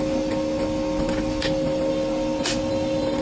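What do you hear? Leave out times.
A steady electrical hum with a few sharp clicks and clinks of small tools being handled on a workbench.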